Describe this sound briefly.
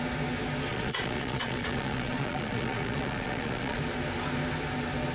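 Kitchen dishes and utensils clattering and clinking.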